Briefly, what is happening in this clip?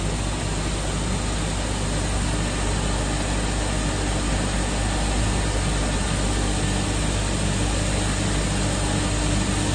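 Steady low hum of the tube ice machine's refrigeration plant running.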